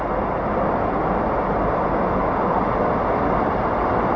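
Artificial waterfall pouring into a lazy river: a steady rush of falling and splashing water.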